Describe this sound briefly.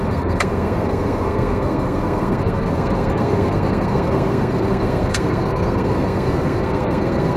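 Car driving along, heard inside the cabin: steady road and engine noise with a constant low hum.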